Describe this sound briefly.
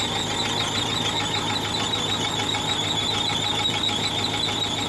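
Isuzu truck's diesel engine idling steadily.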